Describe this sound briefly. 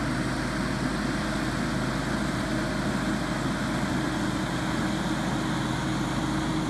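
Hurricane X3 stand-on leaf blower running as it blows leaves, its engine and fan giving a steady drone with a strong, even hum.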